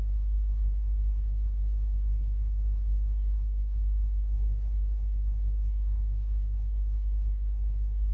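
Steady low electrical hum, unchanging throughout, with no other sound standing out above it.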